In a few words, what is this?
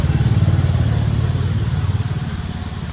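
vehicle engine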